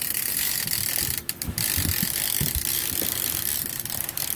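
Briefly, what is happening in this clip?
Fishing reel ratcheting in a fast, steady rattle as a hooked walleye is played on a bent trolling rod.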